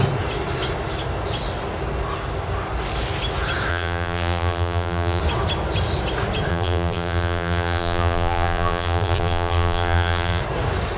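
Small birds chirping in quick runs of short, high repeated notes, over a steady low rumble, with one brief thump just after the start.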